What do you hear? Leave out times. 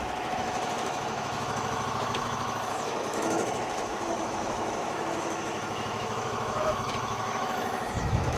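Garden tractor engine running steadily as the tractor is driven slowly.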